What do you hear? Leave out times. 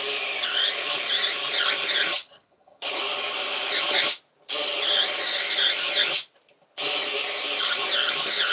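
Parkside Performance 12V brushless cordless drill driver drilling holes into wood one after another.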